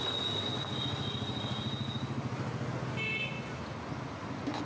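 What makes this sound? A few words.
traffic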